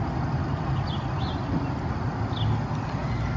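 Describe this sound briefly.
Steady low rumble of street traffic, with faint short high chirps now and then.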